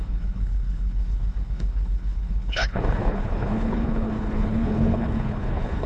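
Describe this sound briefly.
Jeep engine running at low speed, its pitch wavering up and down with the throttle under a steady hiss, heard from inside the cab.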